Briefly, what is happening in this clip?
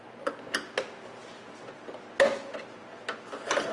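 Flathead screwdriver prying at the plastic seal cover around a microwave oven door: irregular clicks, taps and scrapes of metal tool on plastic, some louder than others.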